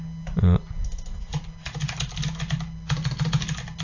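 Computer keyboard typing: an uneven run of keystroke clicks as a name is typed in. A brief vocal sound comes just under a second in.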